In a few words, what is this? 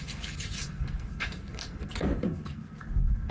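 mechanical hum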